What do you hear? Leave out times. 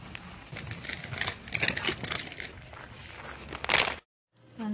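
Paper takeout bag being handled.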